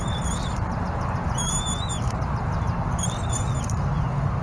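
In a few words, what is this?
bird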